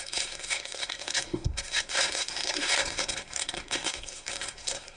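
A trading-card pack wrapper being crinkled and torn open by hand: a busy run of crackling and ripping that stops a little before the end.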